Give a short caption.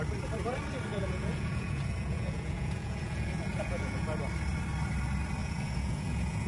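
Busy street ambience: a steady low rumble of traffic with people talking in the background.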